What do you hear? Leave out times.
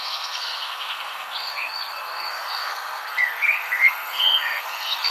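Nature ambience: an insect trilling steadily, with birds chirping in short rising and falling phrases now and then over a soft hiss.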